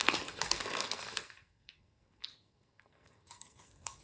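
Plastic snack packet crinkling as it is handled and opened, a dense burst of crackling in the first second and a half, then a few faint clicks.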